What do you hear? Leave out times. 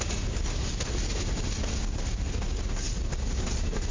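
Freight cars (covered hoppers and gondolas) rolling past close by: a steady low rumble of steel wheels on rail, with irregular clicks as the wheels cross rail joints.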